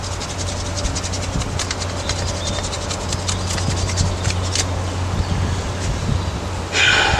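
Knife blade shaving thin curls down a wooden stick to make a feather stick: a quick run of short scraping strokes through the first half, then fewer. A brief louder sound about three-quarters through.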